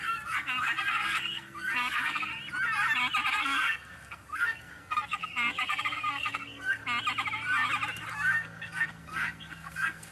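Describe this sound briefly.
A flock of helmeted guineafowl calling.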